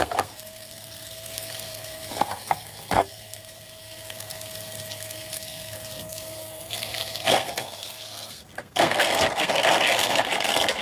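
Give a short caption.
Water running from a toy kitchen sink's faucet over plastic toy food pieces, with a steady hum underneath.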